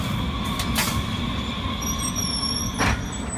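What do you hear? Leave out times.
Muni light rail train running at street level.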